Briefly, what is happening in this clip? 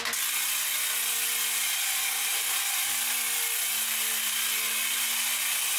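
Graco ProShot cordless airless paint sprayer running with the trigger held: a steady pump hum under the loud hiss of paint atomising from the tip.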